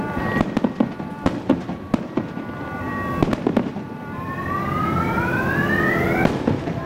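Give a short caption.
Aerial fireworks bursting with sharp bangs and crackles. Under them, a car alarm cycles through its tones.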